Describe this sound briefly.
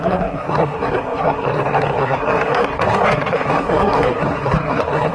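LEGO model train's small electric motor whirring steadily as the train runs, with a constant fine rattle of the wheels and gears, heard from inside the train.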